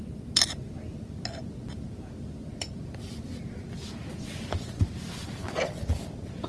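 Handling noises of a metal precision gyroscope not yet spun: a few scattered small clicks and taps, then a short, louder rustle of movement near the end.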